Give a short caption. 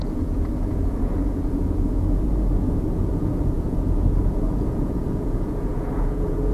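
Steady road and engine rumble inside a moving van, with wind noise coming in through open windows.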